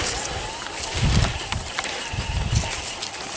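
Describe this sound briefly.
Traxxas TRX-4 electric RC crawler on a 3S LiPo driving through soft, slushy snow and mud: electric motor and drivetrain whine with spinning tyres, with low thumps on the microphone.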